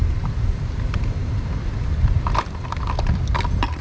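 Wind rumbling on the microphone, with a quick run of sharp clicks and knocks in the second half.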